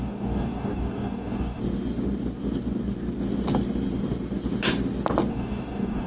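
Sharp clinks of something hard knocking against a glass Pyrex baking dish: a faint one, then a loud one near the end, followed quickly by two more, over a low steady hum.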